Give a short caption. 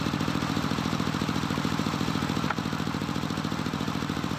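Homemade engine-driven table circular saw: the engine runs steadily throughout while the blade rips through johar timber.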